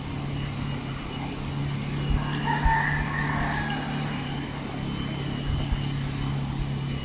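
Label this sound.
rooster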